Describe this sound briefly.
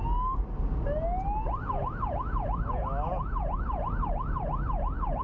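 Police car siren heard from inside the patrol car as it drives at speed.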